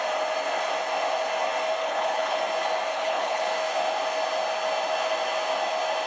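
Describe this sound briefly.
Electric air pump running steadily with a constant motor whine as it inflates a large vinyl beach ball.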